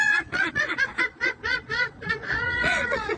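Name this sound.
gull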